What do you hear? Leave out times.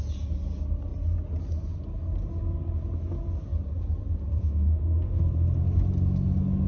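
A car driving, heard from inside the cabin.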